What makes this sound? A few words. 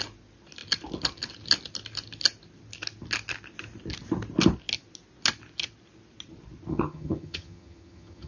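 clicking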